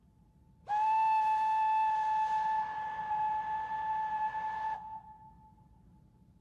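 Steam whistle of a Stroudley 0-6-0 tank locomotive: a faint whistle tone, then one long, loud, steady single-note blast that starts sharply about half a second in and stops about four seconds later, dropping back to a faint tone that dies away. A low steady rumble runs underneath.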